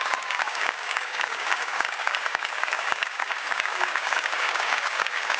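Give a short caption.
Large audience applauding steadily, a dense even patter of clapping throughout.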